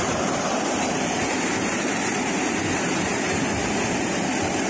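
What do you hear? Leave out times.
Steady rush of running mountain water, a stream or small waterfall, with no change in level.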